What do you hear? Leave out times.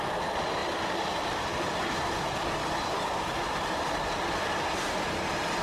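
Container wagons of a freight train rolling past at speed: a loud, steady clatter and rumble of wheels on rail.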